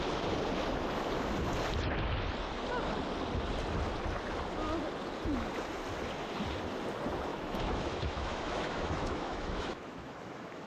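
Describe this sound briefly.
River rapids rushing around a kayak's bow: a steady hiss of whitewater with wind buffeting the microphone.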